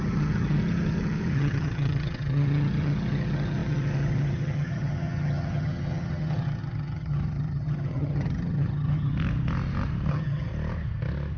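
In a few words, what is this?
ATV engine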